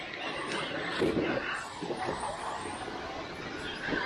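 Cross RC KR4 scale crawler working over loose rocks: faint clattering noise, with one sharp knock a little over a second in.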